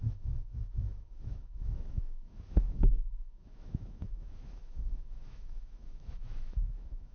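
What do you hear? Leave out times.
Fingertips and a flat gua sha-style massage tool rubbing and scratching a furry microphone cover, giving an uneven, deep, muffled rumble with soft scratching clicks.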